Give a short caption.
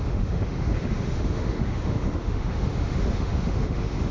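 Kawasaki Ninja 250 motorcycle riding at speed, its engine under the heavy, steady rush of wind on the microphone, with a faint whine that drifts in pitch.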